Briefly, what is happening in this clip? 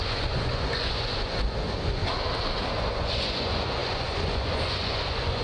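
Skateboard wheels rolling on a wooden mini ramp, a steady rumble, with a few sharp clacks of boards and trucks.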